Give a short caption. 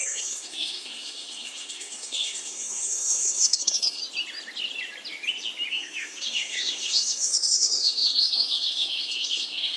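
Songbirds singing and calling throughout, with overlapping chirps, quick high trills and whistled rising and falling notes, over a faint outdoor hiss.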